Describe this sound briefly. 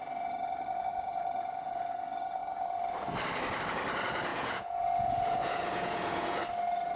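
Electric commuter trains rushing past a level crossing in two swells of rumbling noise.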